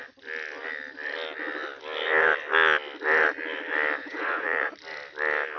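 A chorus of male Indian bullfrogs calling, with short, pitched croaks repeating about twice a second and overlapping one another. These are breeding calls: the males are in their yellow mating colour, clasping females, with blue vocal sacs inflating.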